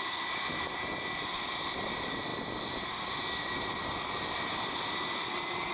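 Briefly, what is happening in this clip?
Jet airliner engines idling at low power: a steady high-pitched whine of several tones over a broad rushing noise.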